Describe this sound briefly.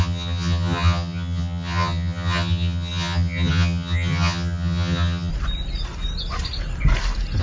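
Hands mixing raw eel pieces with spice powder in an unglazed clay pot: soft wet squishing and small clicks.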